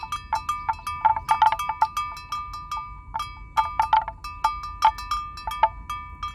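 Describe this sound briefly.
A metal bell on a grazing water buffalo's neck clanking irregularly.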